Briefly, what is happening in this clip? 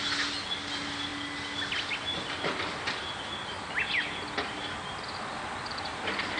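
A train running on rails.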